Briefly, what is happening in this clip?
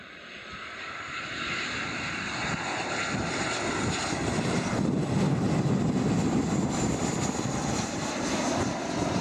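Boeing 737-800's CFM56-7B jet engines at approach power as the airliner flies low overhead on final approach.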